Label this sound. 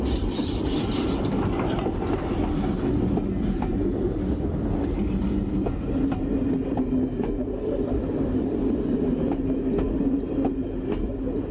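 steam locomotive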